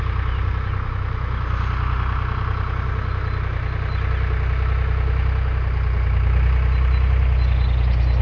heiligenhaus, wiel, traktor
traktor des wieler bauern, nachmittags
soundmap: nrw
project: social ambiences/ listen to the people - in & outdoor nearfield recordings
wiel, bauernhof